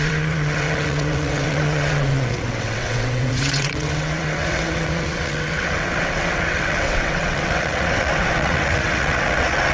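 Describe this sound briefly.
Jet ski engine running at speed.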